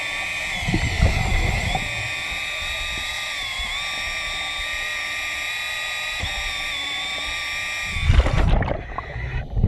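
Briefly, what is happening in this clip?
Hydraulic chainsaw running underwater as it cuts through an old wooden piling: a steady high whine whose pitch wavers slightly under load.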